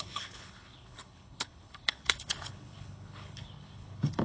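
Scattered sharp clicks and rustles of handling noise as the rubber-coated landing net is handled and the camera is moved, the loudest click about two seconds in and another just before the end.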